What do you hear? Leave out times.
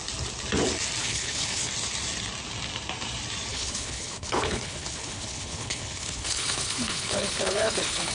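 Small boiled potatoes and chopped greens sizzling in a frying pan.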